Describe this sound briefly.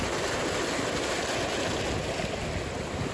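Ocean surf.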